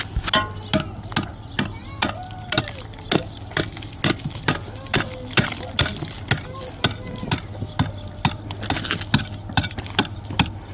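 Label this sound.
concrete block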